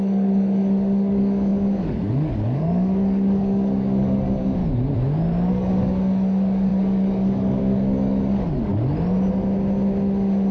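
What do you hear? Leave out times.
Sea-Doo personal watercraft engine running hard at a steady high pitch.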